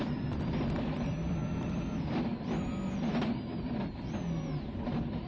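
The turbocharged four-cylinder engine of a Mitsubishi Lancer Evo 6.5 WRC rally car running hard at speed on a gravel stage, heard from inside the cabin. Its note breaks and changes pitch several times with gear changes and lifts off the throttle. A few sharp knocks come through near the middle as the car crosses the rough road.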